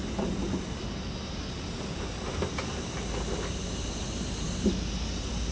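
Steady hiss of falling rain, with a few soft knocks as bamboo shoots are handled and set down on a wooden table.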